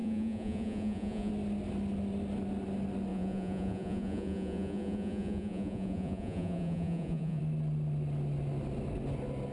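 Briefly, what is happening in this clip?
Ford Escort Mk1's Zetec four-cylinder engine under hard track driving, heard on board.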